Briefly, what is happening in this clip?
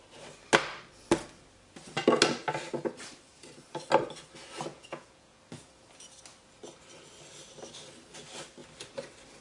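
Wooden clamp pieces and wedges knocked and set down on a wooden benchtop: irregular wood-on-wood knocks and clatter, with some sharper taps from a mallet locking the wedges in.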